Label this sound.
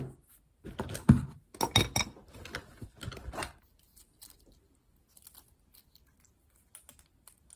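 handling noise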